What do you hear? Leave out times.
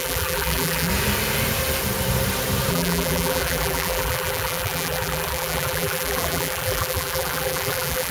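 Yuneec Typhoon Q500 4K quadcopter's electric motors and propellers humming steadily as it hovers and comes down to land.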